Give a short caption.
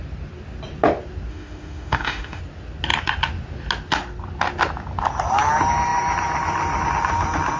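Battery-powered toy sewing machine: a few sharp plastic clicks as it is handled.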